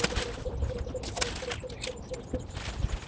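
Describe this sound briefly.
Masking tape and masking paper being peeled off a freshly painted motorcycle fuel tank: faint, irregular crackling and rustling.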